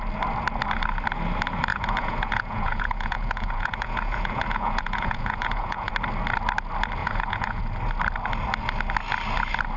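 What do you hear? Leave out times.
Polaris RZR 800 side-by-side's twin-cylinder engine running steadily under way, heard from onboard. Over it runs a dense, continuous clatter of rattles and jolts.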